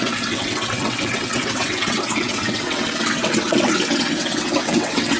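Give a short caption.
Water running steadily from the spout of an old stone village fountain (çeşme), an unbroken splashing rush.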